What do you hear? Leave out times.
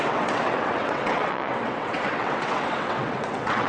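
Ice hockey warm-up: pucks clacking off sticks and thudding against the boards, with a sharp ping like a puck off the goal post, over a steady wash of skate and rink noise.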